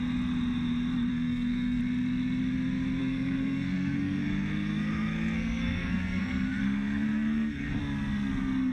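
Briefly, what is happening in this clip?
Onboard sound of a Triumph Daytona 675's three-cylinder engine running hard on track. It holds a steady note for long stretches.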